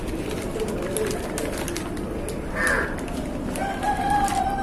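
Plastic packaging crinkling as it is handled and pulled open. Near the end, a bird gives one long held call in the background.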